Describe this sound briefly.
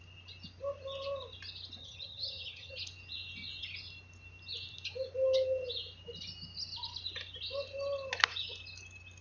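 Wild birds at a feeder.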